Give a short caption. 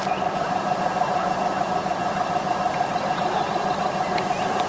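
2TE10M diesel locomotive's two-stroke opposed-piston 10D100 diesel engines working as it starts a freight train away, a steady drone with a high whine over it.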